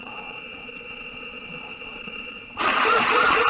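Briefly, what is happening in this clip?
A faint steady high tone.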